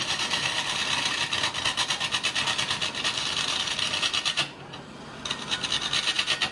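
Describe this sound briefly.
Turning chisel cutting into a spinning block of wood on a lathe.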